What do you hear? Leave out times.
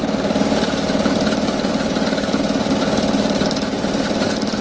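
Super 8 film projector running steadily, its motor and shutter making a constant mechanical whir with a low hum.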